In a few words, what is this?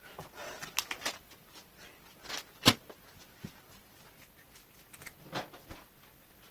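handling noise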